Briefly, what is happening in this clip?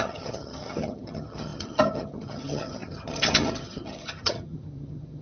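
Insulated wires rustling and scraping as they are pulled through a hole in a steel frame cross member, with irregular light clicks and a few sharper ticks.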